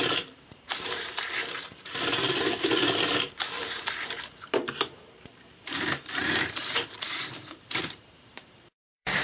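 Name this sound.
toy robot car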